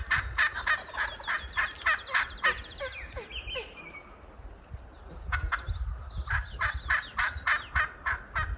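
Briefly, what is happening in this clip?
Wild turkey calling.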